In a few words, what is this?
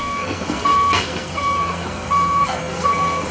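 excavator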